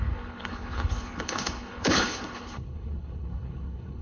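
Hotebike 48-volt lithium e-bike battery being seated onto its frame mount: light plastic clicks and rattles, then one sharp snap about two seconds in as it latches into place.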